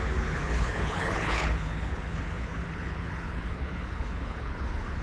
between Via Francesco Salata and Via dell'Istria, Trieste - heavy car traffic and seagulls
stairs walk from Via Francesco Salata to Via dell'Istria
Trieste, Italy, 6 September 2013